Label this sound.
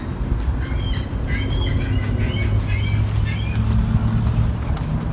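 bird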